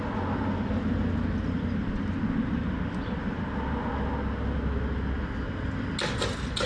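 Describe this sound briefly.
Outdoor ambience at a railway level crossing with the barriers closed for an approaching train.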